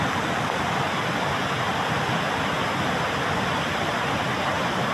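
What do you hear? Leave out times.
A steady, even hiss with no distinct events, like running water or wind noise.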